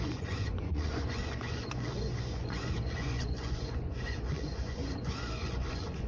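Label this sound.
plastic container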